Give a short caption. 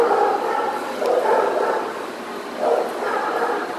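A dog barking and yipping in repeated short bursts.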